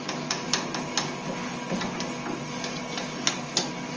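Scattered light metallic clicks and ticks as tooling in a lathe tailstock is handled, over a steady low hum.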